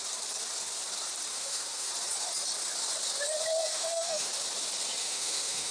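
Steady rain falling, an even hiss of drops. About three and a half seconds in, a short faint pitched sound rises briefly over it.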